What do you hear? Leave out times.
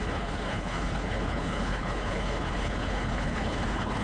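Taiwan Railways diesel-electric locomotive R125 pulling a parcel train out of the station: its engine's low, steady hum and rumble grows louder as it approaches.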